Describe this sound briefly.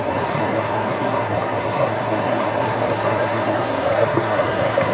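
Potain MCT88 tower crane's hoist drive running steadily while lowering a load, heard inside the operator's cab as a hum with several steady tones.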